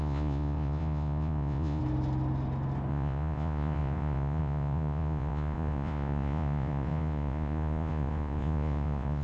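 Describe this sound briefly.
Dodge M37 military truck's flathead straight-six engine running steadily under way over rough ground.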